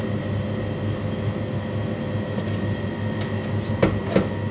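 Steady mechanical hum of kitchen machinery, with two sharp knocks a little after three and a half seconds in as a knife cuts through a ball of pasta dough and strikes the stainless steel counter.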